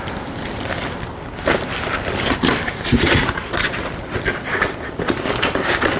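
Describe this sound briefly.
Foam packing peanuts and cardboard being handled: irregular rustling and crackling with light knocks as a small cardboard box is pulled from the peanuts and opened.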